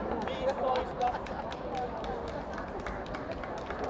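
Background chatter of many people in a large hall, with voices overlapping and no one voice standing out, and frequent light ticks and taps throughout.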